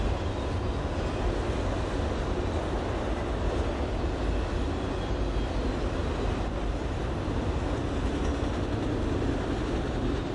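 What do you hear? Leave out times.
Freight train led by two GE Dash 9-44CW diesel locomotives.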